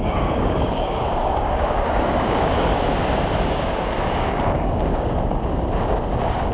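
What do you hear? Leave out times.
Steady, loud wind rushing over a skydiver's camera microphone during a night freefall.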